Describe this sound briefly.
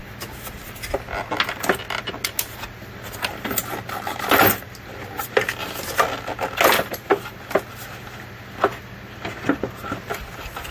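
Irregular clicks and knocks of hard plastic as the air box housing and its rubber intake duct are worked loose and lifted out of the engine bay, with a few sharper knocks among them.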